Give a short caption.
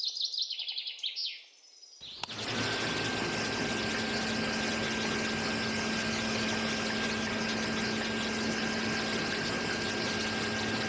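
A few short bird-like chirps.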